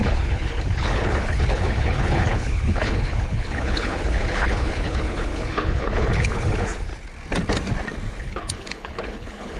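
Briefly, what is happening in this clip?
Wind buffeting a GoPro Hero 9's microphone on a moving mountain bike, a heavy low rumble with frequent knocks and rattles from the bike over rough ground.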